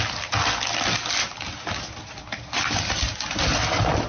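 Irregular crinkling and crackling of packaging being handled, with uneven short crackles and rustles.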